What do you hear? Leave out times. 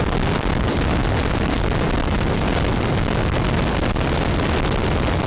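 Heavy, steady wind noise buffeting the microphone of a Honda CB400 motorcycle riding at highway speed, with the bike's engine and road noise blended in underneath.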